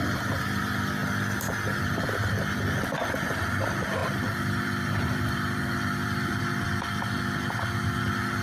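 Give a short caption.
Steady hiss and hum of a lit gas stove burner heating an empty aluminium karahi.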